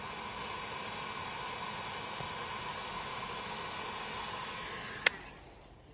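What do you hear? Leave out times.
Rapid R1800 hot-air gun blowing steadily while heating heat-shrink solder-sleeve connectors on irrigation valve wires.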